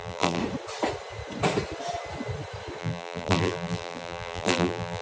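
Indian Railways ICF passenger coaches rolling past close by, with a low rumble and sharp wheel clacks over the track coming at uneven intervals.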